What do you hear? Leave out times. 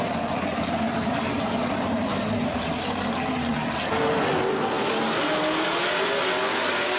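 1967 Camaro SS drag car's engine running steadily at low speed as the car rolls along.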